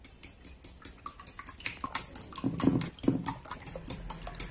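Raw eggs being beaten by hand in a glass bowl: a utensil clicks rapidly and irregularly against the glass while the liquid egg sloshes, louder and wetter about halfway through.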